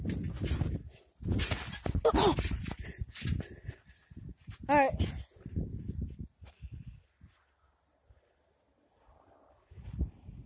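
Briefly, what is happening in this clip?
Rustling and knocking on the microphone, with short bursts of muffled voices.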